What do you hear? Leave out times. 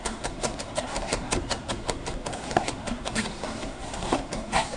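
Hand food prep in a commercial kitchen.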